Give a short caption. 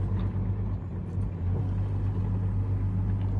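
Mini excavator's diesel engine running steadily while the machine tracks and turns on dirt.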